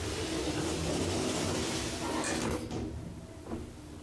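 Elevator car doors sliding shut under the door operator, ending in one loud thud as they close about two and a half seconds in.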